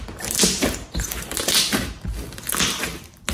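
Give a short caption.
Thick glossy slime being squeezed and kneaded by hand, with wet squelches and sharp pops as trapped air is pressed out. The sounds come in irregular bunches, with a couple of short lulls.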